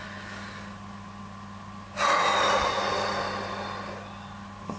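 A man's loud sigh, a long breath out about two seconds in that fades over a second or so, over a steady low hum.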